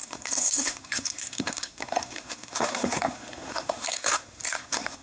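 Clear plastic shrink-wrap being picked at and peeled off a small cardboard box, crinkling and tearing in quick, irregular crackles.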